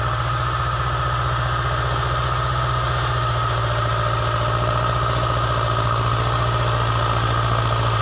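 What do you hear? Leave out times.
Ford 6600 tractor's three-cylinder diesel engine running steadily under load while pulling a disc harrow.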